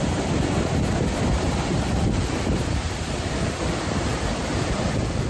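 Steady rushing of a waterfall, with wind buffeting the microphone and a brief bump about two seconds in.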